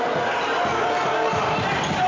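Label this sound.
basketball game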